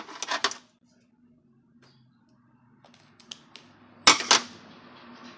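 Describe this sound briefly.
Beads of a beaded bracelet clicking and clattering as it is handled and snipped apart with small scissors.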